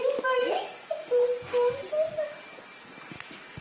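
A baby's wordless voice: a short vocal sound at the start, then a few brief babbles or coos, going quiet in the second half. A single small click comes near the end.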